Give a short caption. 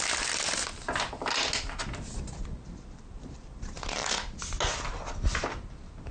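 A tarot deck being shuffled by hand: a few short bursts of cards riffling and flicking.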